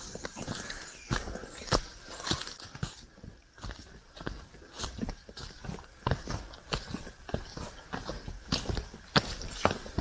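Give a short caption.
Footsteps of hikers walking along a forest trail, shoes crunching on dry fallen leaves and loose stones at a steady walking pace.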